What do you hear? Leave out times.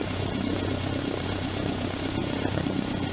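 The MudSkipper ground-effect craft's engine running steadily, a constant drone that holds one pitch throughout.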